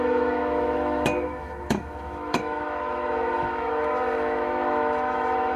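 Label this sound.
train horn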